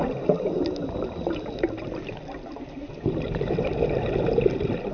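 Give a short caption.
Scuba breathing heard underwater through a diver's regulator.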